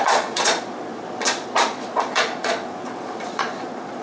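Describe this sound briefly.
Hard plastic clacking as a dog noses at a Kyjen plastic puzzle treat toy, knocking its cups against the disc.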